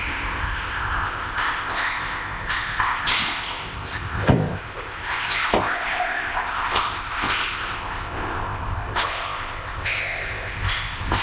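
Ice hockey play heard on the ice: skate blades scraping and carving, with sticks and puck knocking, over a steady low rink hum. There is one louder knock about four seconds in.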